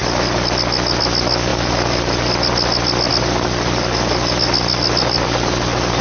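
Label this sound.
cricket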